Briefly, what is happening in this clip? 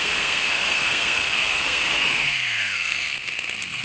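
Tanaka PUM-270S 27 cc two-stroke brushcutter engine being test-run.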